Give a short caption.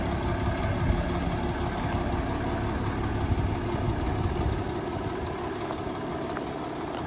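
2008 Kenworth T300 box truck's diesel engine idling.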